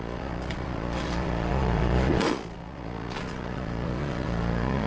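ATV buggy engine idling steadily, growing gradually louder, with one sharp knock about halfway through.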